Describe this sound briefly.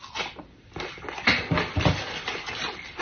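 Paper burger wrapper crinkling and rustling in the hands, in short irregular bursts.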